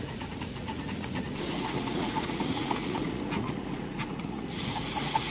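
Miniature live-steam locomotive hissing steam in two loud bursts, one about one and a half seconds in and one near the end, each lasting under two seconds, over a low steady rumble.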